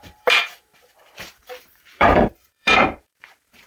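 Three short wooden knocks, the first alone and the last two close together, as cut pieces of 2x6 lumber are handled and set down, with near silence between them.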